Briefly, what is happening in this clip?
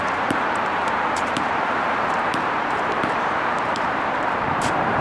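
Steady outdoor urban background noise, like distant traffic.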